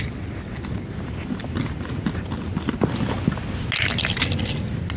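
Plastic test-strip bottle being handled and its snap lid opened: faint handling noises, then a quick cluster of sharp plastic clicks and rattles about four seconds in, and one more click near the end.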